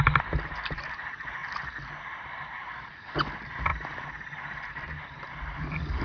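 A hooked bass thrashing and splashing at the surface as it is pulled from the water, followed by a couple of sharp knocks from handling in the small boat, over a steady chorus of frogs.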